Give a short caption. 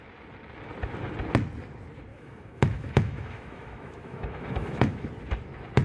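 Aerial firework shells bursting overhead: about ten sharp booms at irregular intervals, some loud and some fainter, each trailing off in a low rumbling echo.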